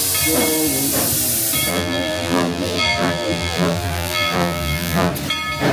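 Narrow-gauge steam locomotive venting steam with a loud hiss, which stops about two seconds in and gives way to a steady repeating beat about twice a second.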